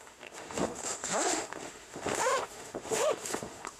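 Tent zipper pulled in about four long strokes as a clear vinyl wall panel is zipped onto the front of a shelter tent.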